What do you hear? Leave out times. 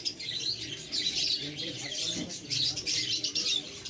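A flock of caged lovebirds, peach-faced euwing mutations and Fischer's, chattering with continuous, dense high-pitched chirps.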